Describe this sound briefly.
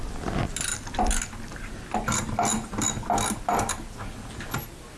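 Ratchet wrench clicking in short irregular runs as nuts are tightened onto the threaded studs that anchor a newel post from below.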